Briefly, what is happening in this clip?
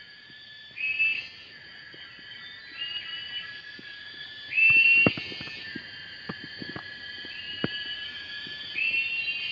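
Jungle ambience.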